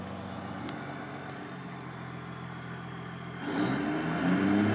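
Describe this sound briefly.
Turbo-diesel Cummins engine of a Dodge pickup running steadily.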